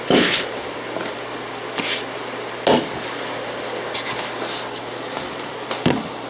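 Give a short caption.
Camera-handling noise as a handheld camera is set down and repositioned.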